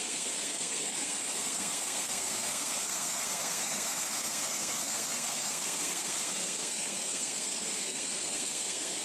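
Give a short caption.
A large seasonal waterfall running in spate with snowmelt, its water falling free down a cliff in a steady, even rush.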